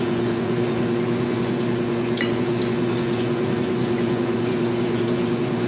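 A steady hum with an even hiss behind it, from a running household appliance, with one small click about two seconds in.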